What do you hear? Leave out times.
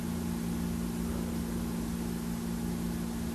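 An engine running steadily at idle: a constant low hum with an even rumble beneath it.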